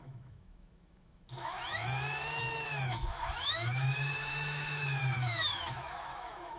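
The ROV's electric thrusters spinning in air under joystick control: twice they rise to a high whine and wind back down, the second run held steady for a couple of seconds before falling away.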